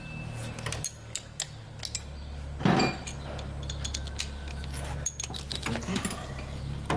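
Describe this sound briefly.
Metal hand tools clicking and clinking as a socket wrench is fitted to and worked on the bolts of an aircraft brake caliper.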